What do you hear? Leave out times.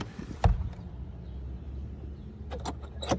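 Metal latch on a wooden gate being handled, with sharp clicks and clinks as it is worked.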